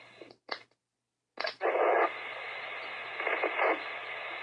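Emergency scanner radio between dispatch transmissions: the steady hiss and low hum of an open channel. The hiss cuts out just after half a second in, then comes back about one and a half seconds in with a crackle as the channel opens again, with a few short crackles later on.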